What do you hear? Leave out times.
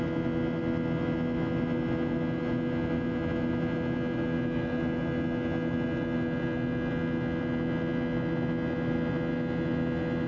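Boeing 737-800 heard from inside the passenger cabin: the steady drone of its CFM56-7B turbofan engines and the rush of air, with several steady hum tones that do not change.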